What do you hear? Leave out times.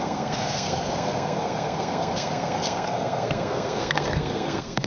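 Beekeeping smoke cannon (dymopushka) blowing a jet of bipin-and-kerosene smoke into a hive entrance to treat the colony against varroa mites.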